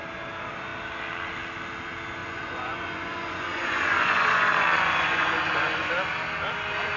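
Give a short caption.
Align T-Rex 550 electric RC helicopter flying, its motor and rotor giving a steady whine that rises and falls in pitch as it moves.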